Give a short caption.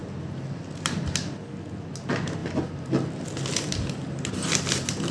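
A kitten scrambling in a woven fabric tote bag and pawing a plastic bag, making irregular bursts of rustling and crinkling.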